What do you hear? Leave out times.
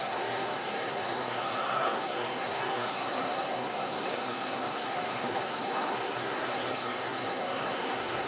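Steady rushing drone of a Wood-Mizer LT50 band sawmill cutting a log under load, with its dust collection blower running.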